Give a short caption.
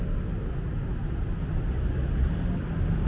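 Steady city road traffic.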